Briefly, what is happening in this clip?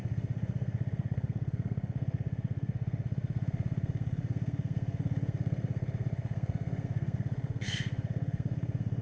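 Motorcycle engine running steadily while riding, a constant low drone with no clear revving.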